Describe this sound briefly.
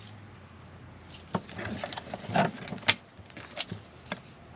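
Gloved hands handling a wiring harness and plastic trim: rustling, scattered clicks and scraping.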